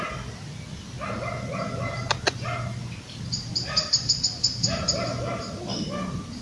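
A dog barking faintly, in short repeated calls. About halfway through comes a quick run of high chirps, and there is a single sharp click.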